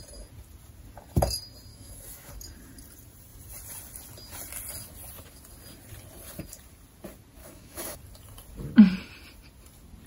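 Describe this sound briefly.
A cat biting and pawing at a corrugated cardboard scratcher tube on carpet: faint, scattered crunches, scrapes and clicks of cardboard, with a few sharper clicks now and then.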